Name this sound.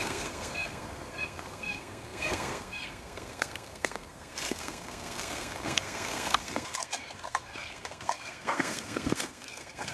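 bird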